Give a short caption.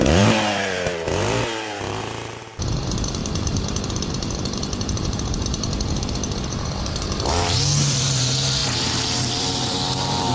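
Small petrol garden-machine engines.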